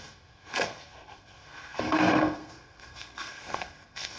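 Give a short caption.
Cardboard shipping box and its packing being handled as items are lifted out: a few scrapes and knocks.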